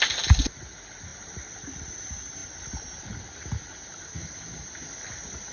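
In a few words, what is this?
falling water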